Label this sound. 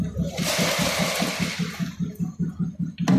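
engine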